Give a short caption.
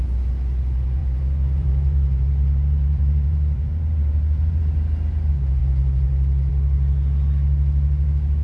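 Volvo B9TL double-decker bus's six-cylinder diesel engine and drivetrain, heard from inside the passenger cabin while driving. It makes a steady low drone that shifts in pitch and level several times as the bus changes speed, over road noise.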